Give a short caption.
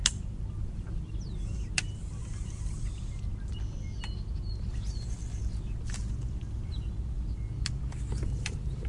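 Steady low rumble with faint bird chirps and a few sharp clicks.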